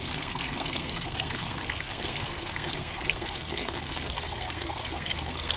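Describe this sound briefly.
Water trickling and pouring steadily from a small waterfall spout into a lined pond.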